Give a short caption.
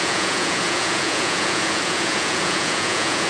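Heavy rain falling on a steel canopy roof and wet concrete pavement, a dense, even rush that runs without a break.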